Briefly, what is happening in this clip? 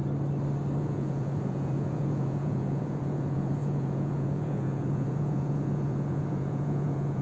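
A steady engine drone with a strong low hum over a wide rumble.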